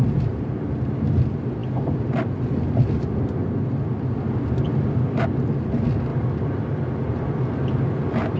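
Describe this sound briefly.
Steady road and tyre noise from inside a car driving on a wet freeway.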